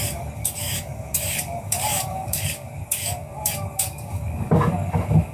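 Hand vegetable peeler scraping down a carrot in quick strokes, about two a second, with a few dull knocks about three-quarters of the way through.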